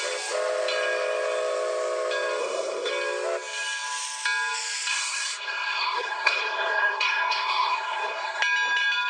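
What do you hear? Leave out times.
Coal-fired steam locomotive hissing steam from its open cylinder cocks as it starts away.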